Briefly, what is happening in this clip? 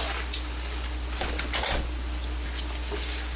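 A few short rustles and crinkles of a paper tissue being handled and wiped across greasy hands and mouth.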